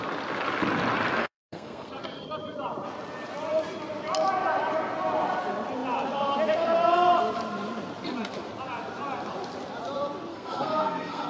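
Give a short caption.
Several voices shouting and calling out over one another across a football pitch during play.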